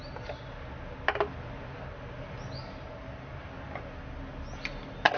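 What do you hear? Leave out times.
Plastic food tubs being handled on a table: a cream cheese tub and a butter box opened and set down.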